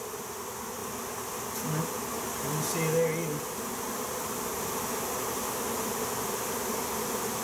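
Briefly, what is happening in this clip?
Dense, steady buzzing of a honey bee swarm in flight around a hive box and door as the swarm moves into the box.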